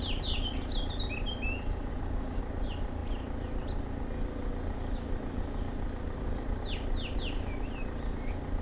Sound effects > Vehicles
250427-15h12 Gergueil Car startup and passby
Subject : A car staring up then drying by Date YMD : 2025 04 27 15h12 Location : Gergueil France. Hardware : Zoom H5 stock XY capsule. Weather : Processing : Trimmed and Normalized in Audacity.